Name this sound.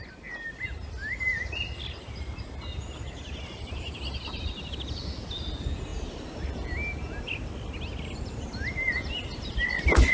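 golf club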